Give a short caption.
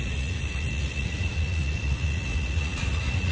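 Double-stack intermodal freight cars rolling past: a steady low rumble of steel wheels on rail, with a thin, steady high-pitched wheel squeal over it.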